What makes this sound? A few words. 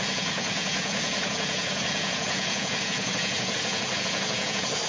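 belt sander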